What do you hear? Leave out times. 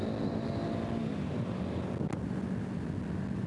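Motorcycle engine idling.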